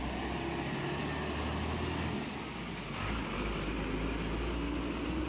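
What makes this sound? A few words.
bus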